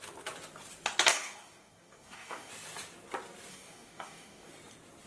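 A brown paper gift bag crinkling and rustling as a hand handles it and rummages inside, in a few short crackles, the loudest about a second in.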